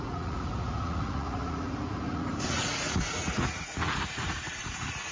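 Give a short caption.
CNC plasma cutter torch cutting steel plate.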